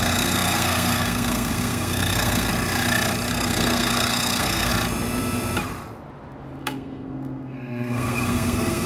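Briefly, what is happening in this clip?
Small wood lathe's motor running with a steady whine while a hand-held turning tool cuts a spinning sugar maple pen blank.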